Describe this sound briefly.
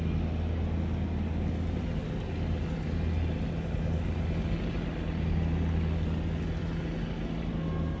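Diesel engine of a heavily loaded river barge running, a steady low drone whose pitch wavers slightly up and down.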